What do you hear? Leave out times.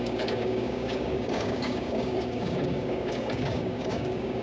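Hydraulic excavator's diesel engine running steadily under work, with scattered knocks and clanks as the machine digs.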